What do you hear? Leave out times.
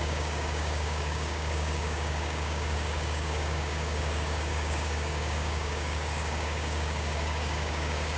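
Stationary engine driving a sawmill bandsaw, running steadily.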